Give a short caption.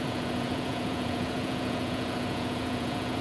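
Steady machine hum at constant speed, with an unchanging low drone and a fainter higher tone.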